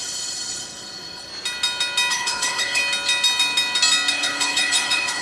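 A brief hiss, then about two seconds in a railroad bell starts ringing, a fast, steady repeated clanging with many ringing overtones, as a train approaches.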